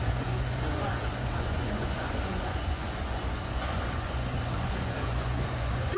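Steady low hum aboard a ride boat moving along a water channel, with faint, indistinct voices in the background.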